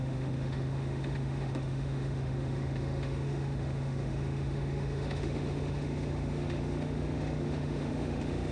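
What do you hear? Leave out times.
ATV engine running at a steady, even pitch while riding along a rough dirt trail, with scattered brief knocks and rattles from bumps.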